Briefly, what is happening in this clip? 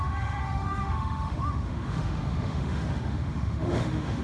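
An emergency siren winds up.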